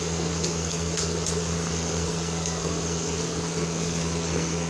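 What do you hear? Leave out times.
A steady low mechanical hum, like a fan.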